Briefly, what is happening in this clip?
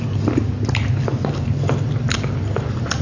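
A person chewing a mouthful of soft bread soaked in curry broth, with irregular wet mouth clicks and smacks. A steady low hum runs underneath.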